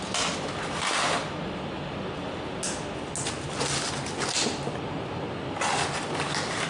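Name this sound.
water tap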